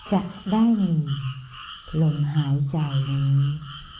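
A chorus of frogs calling: a high, pulsing trill that runs on without a break under a woman's slow, calm speech.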